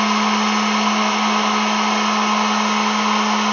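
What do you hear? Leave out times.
Harbor Freight heat gun running steadily, its fan blowing hot air with a constant hum.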